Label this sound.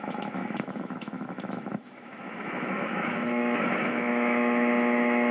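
radio receiver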